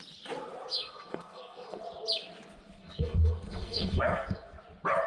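A dog barking in a few short barks, the loudest two near the end.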